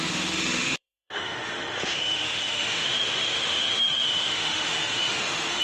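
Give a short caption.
Street traffic with vehicle horns honking over a steady traffic noise.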